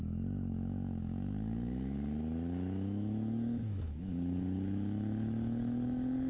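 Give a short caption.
Triumph Tiger 800's 800 cc inline-three running through a decatted Lextek VP1 exhaust, accelerating under load on the road. The engine note climbs and falls back several times, as at gear changes, over a steady hiss of wind and wet-road spray.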